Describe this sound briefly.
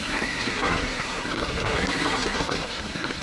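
Mountain bike rolling down a dirt trail, with wind buffeting the camera microphone and the rattle of the bike over rough ground.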